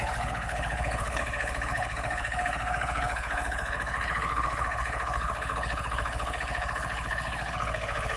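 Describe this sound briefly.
Swaraj 724 two-cylinder diesel tractor engine running steadily under load while it pulls a 12-disc harrow through the soil.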